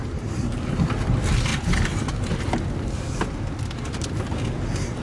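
Inside a vehicle driving through a severe thunderstorm near a tornado: a steady low rumble of wind and road noise, with scattered short taps on the body now and then.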